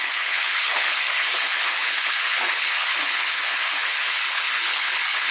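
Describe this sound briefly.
Food sizzling steadily in a hot frying pan.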